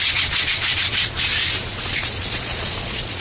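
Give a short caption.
Palms rubbing together close to a binaural microphone in quick back-and-forth strokes.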